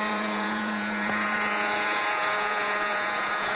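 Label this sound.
model aircraft motor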